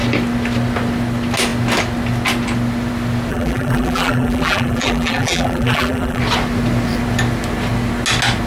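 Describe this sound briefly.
Irregular small metallic clicks and taps of a steel L-key fitting into and turning the bolts of a motorcycle's handlebar clamp, over a steady low hum.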